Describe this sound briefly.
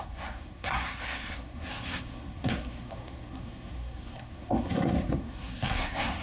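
Rolling pin rolling out a sheet of puff pastry dough.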